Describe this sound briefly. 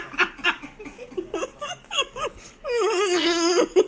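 Laughter in quick bursts.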